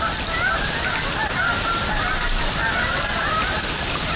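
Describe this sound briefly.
A flock of geese honking.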